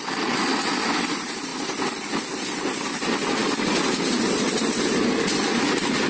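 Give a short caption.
Engines of small crawler tractors tilling a flooded rice paddy, running steadily under load.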